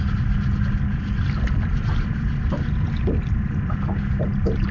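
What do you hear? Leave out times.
Water lapping against the hull of a small fishing boat, over a steady low rumble.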